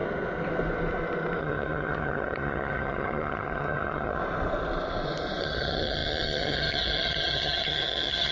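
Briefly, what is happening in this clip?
Underwater hum of a boat's engine and propeller running in the distance: a steady drone whose tone slowly shifts as the boat moves.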